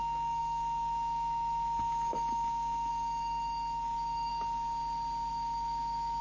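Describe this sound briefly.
Steady pure test tone, a single unwavering whistle, from an audio tone generator modulating a CB transmitter while its deviation is being set.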